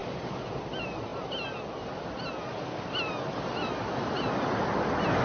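Sea surf washing in a steady hiss that slowly grows louder, with short high bird chirps repeating about twice a second.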